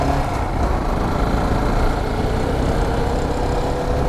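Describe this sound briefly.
Sport motorcycle riding along at road speed, its engine note faintly heard under heavy wind rumble on a clip-on lavalier microphone.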